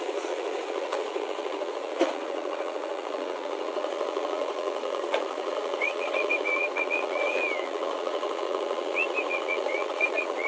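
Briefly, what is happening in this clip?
JCB 3DX backhoe loader's diesel engine running steadily under load while it digs and dumps soil.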